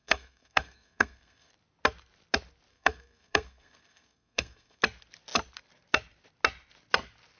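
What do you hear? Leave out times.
Cold Steel Viking Battle Axe chopping into a downed log.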